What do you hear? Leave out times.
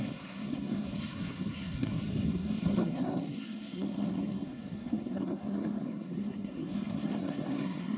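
Steady low drone of ship engines from a harbour tug and a large container ship.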